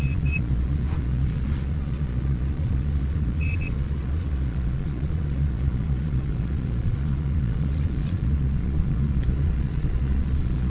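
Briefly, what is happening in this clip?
Steady low wind rumble on the microphone.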